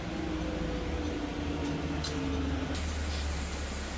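City bus heard from inside the cabin: steady low engine and drivetrain rumble, with a whine that drops slightly in pitch and stops about three seconds in as the bus slows. A single short click about two seconds in.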